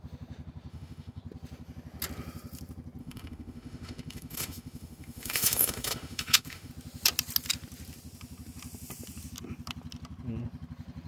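Side-by-side utility vehicle engine idling steadily with a fast low pulse, while sharp metallic clicks and rattles come in a cluster between about two and a half and seven and a half seconds in.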